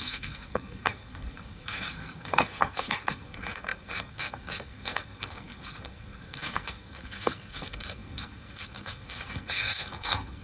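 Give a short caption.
A small square of origami paper being folded and creased by hand: soft crinkling and rustling in short, irregular bursts with sharper crackles.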